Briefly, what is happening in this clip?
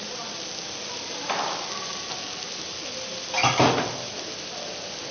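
Chopped garlic sizzling steadily in hot oil on a steel teppanyaki griddle, with a few sharp metallic knocks from the chef's spatula against the griddle.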